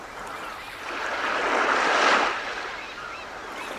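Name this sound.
ocean waves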